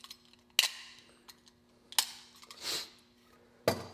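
Utility knife trimming the edges of the wooden wedge and handle top in an axe eye: a few sharp clicks and knocks about a second and a half apart, with a short scraping cut through the wood about three seconds in.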